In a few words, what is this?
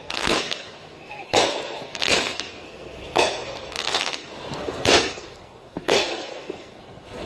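fireworks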